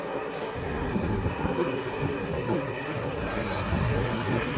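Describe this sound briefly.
Delta Airbus A320-family airliner's twin jet engines at takeoff power on the takeoff roll, a steady roar that grows gradually louder as the jet comes nearer.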